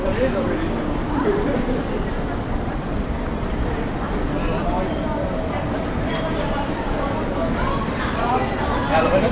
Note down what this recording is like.
Plaza Mayor shopping center in December 2019. From the parking lot, through several aisles, in some stores and back to the car. I made this recording on December 19th, 2019, at 8:16 p.m. I used a Tascam DR-05X with its built-in microphones and a Tascam WS-11 windshield. Original Recording: Type: Stereo, Centro comercial plaza mayor diciembre 2019. Desde el estacionamiento, pasando por varios pasillos, en algunas tiendas y de regreso al coche. Esta grabación la hice el 19 de diciembre 2019 a las 20:16 horas.